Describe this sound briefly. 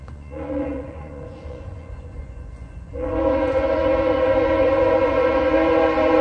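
Diesel locomotive's multi-chime air horn sounding for a grade crossing.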